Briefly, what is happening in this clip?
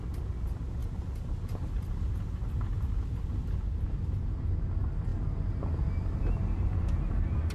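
A low, steady rumble that slowly grows louder.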